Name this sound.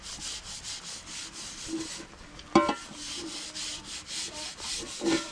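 scraping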